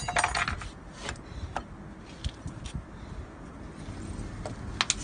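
Metal parts or tools clinking and jangling in a quick cluster just after the start, followed by a few single clicks, over a steady low rumble.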